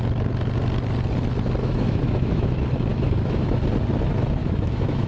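Harley-Davidson Sportster chopper's V-twin engine and exhaust running steadily at road speed, with wind noise across the microphone.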